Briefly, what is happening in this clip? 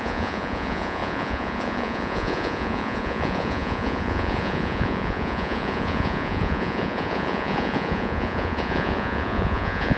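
N700S Shinkansen train running away down the line, a steady rumble of the train on the track.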